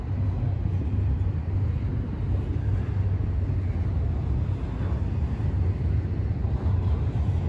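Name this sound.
freight train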